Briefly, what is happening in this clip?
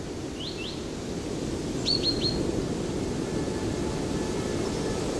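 Outdoor ambience.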